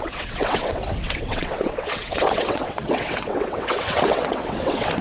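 Someone wading through shallow creek water in waders, the water sloshing and swishing with each step, about once a second.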